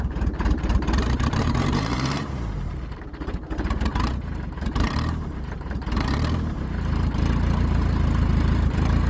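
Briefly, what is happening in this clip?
Mercedes 190D's OM601 four-cylinder diesel engine running soon after a cold start in freezing weather, with a hard, rapid clatter.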